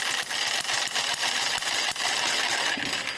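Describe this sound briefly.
Small single-cylinder four-stroke model engine with points-and-coil spark ignition being started. It fires in fits: short spells of running with pauses between them.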